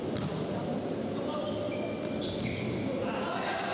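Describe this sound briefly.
Volleyball rally in a large indoor hall.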